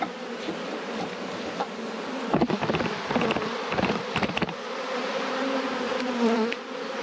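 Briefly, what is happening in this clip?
Honeybees buzzing in a steady hum over an open nucleus hive as its frames are worked.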